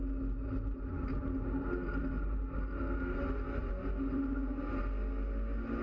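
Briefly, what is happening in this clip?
Mitsubishi Lancer Evolution X race car's turbocharged 2.0-litre four-cylinder engine, heard from inside the stripped cabin while lapping a track. The engine note climbs and drops again and again as the car accelerates and shifts, over a steady rumble of road noise.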